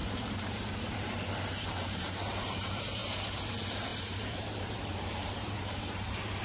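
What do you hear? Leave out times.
Pressure washer at a vehicle wash.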